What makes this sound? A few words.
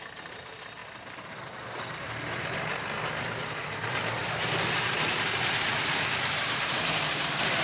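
truck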